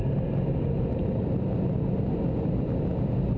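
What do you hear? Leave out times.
Porsche 911 Turbo (997) twin-turbo flat-six heard from inside the cabin over steady road and tyre noise, its pitch climbing several times as the car accelerates through the gears.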